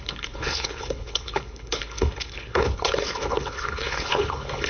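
A spoon stirring thick, chunky tomato and vegetable sauce in a stainless steel pot: wet sloshing of the sauce with irregular clicks and scrapes of the spoon against the pot.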